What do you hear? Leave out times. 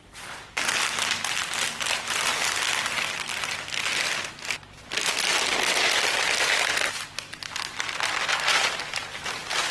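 Baking paper crinkling and rustling as it is handled and peeled back off a freshly waxed cotton beeswax wrap.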